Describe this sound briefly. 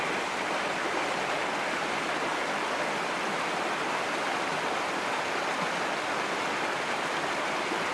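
Shallow rocky stream running: a steady rush of water over stones.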